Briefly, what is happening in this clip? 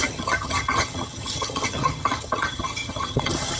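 Metal cooking pot and its lid clinking as they are handled.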